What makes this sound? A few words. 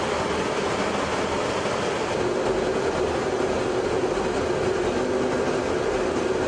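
jet aircraft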